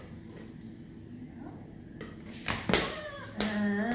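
A small rubber exercise ball being batted by hand and dropping to a wooden floor: a few sharp thuds about three seconds in, then a woman's short high-pitched cry near the end.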